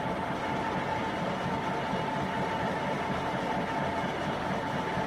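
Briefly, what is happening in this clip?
Fellows 4-60 rack gear shaper running under power, a steady mechanical hum with a constant whine.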